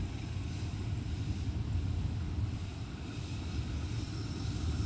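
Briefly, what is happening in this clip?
Diesel locomotive approaching slowly around a sharp curve.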